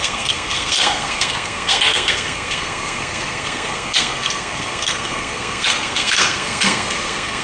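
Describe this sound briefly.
Irregular light clicks and clinks as a chain-hung two-tube LED shop light and its chain and hook are handled and adjusted.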